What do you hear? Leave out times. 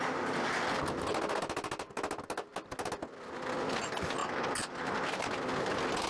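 MIG welder tack- and stitch-welding a steel patch strip onto an old sheet-steel truck fender.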